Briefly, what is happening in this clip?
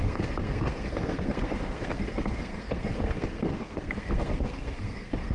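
Mountain bike descending a rough forest trail on dirt, roots and stones: a continuous rolling rumble of the tyres, broken by many quick knocks and rattles as the bike hits bumps.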